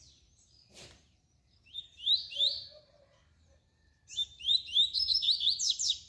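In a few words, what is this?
seedeater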